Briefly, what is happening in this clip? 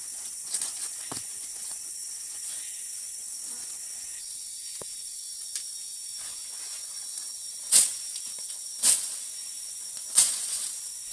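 Steady high-pitched drone of rainforest insects, with footsteps and sharp cracks of twigs and dry leaves as someone pushes through undergrowth.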